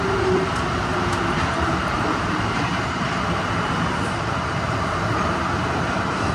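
Tokyo Metro Ginza Line subway train running through a tunnel, heard from inside the car: a steady rumble of wheels on rails, with a faint tone gliding down in the first couple of seconds.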